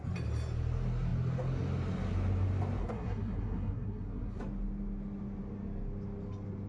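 Tyre-changer machine's motor-driven turntable running with a steady low hum while a motorcycle tyre is worked onto its rim, with scraping and rubbing noise from the bead and the machine.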